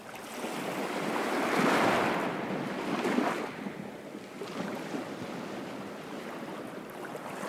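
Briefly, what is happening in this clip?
Sea waves washing in.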